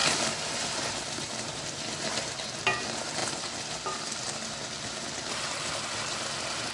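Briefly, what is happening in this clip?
Carrots cooking in a milk-and-sugar syrup boiled down thick in an aluminium kadai, sizzling and bubbling steadily. A wooden spoon stirs and scrapes the pan in several swells, with a few sharp clicks against the metal.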